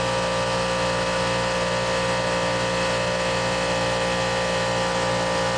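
Steady electric motor hum of a hydraulic press's pump unit running, an even mechanical drone with no change in pitch.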